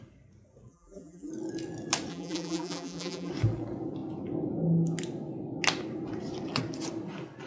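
Nitrile-gloved hands handling a small metal wireless battery pack and lifting it out of a cardboard box insert: steady rubbing and rustling with a few sharp clicks, three of them standing out.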